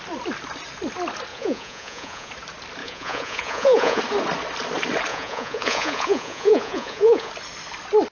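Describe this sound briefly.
Shallow stream water splashing, sloshing and plopping as legs and hands move through it.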